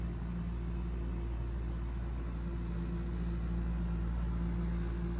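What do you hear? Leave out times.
Toronto Rocket subway train slowing into a station, heard inside the car: a steady low rumble with a motor hum.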